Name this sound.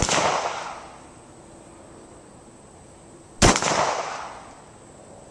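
pistol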